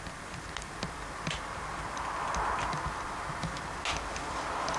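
A few scattered light clicks and knocks over a low steady background hiss, the sharpest knock about two-thirds of the way in.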